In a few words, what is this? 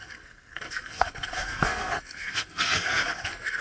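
gravel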